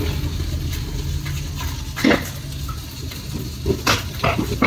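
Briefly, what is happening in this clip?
A sauce bottle shaken upside down over a frying pan while sauce is poured in.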